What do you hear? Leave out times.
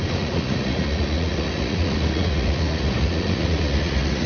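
Tank cars of a CPKC crude oil train rolling steadily past: continuous steel-wheel-on-rail noise from the passing cars.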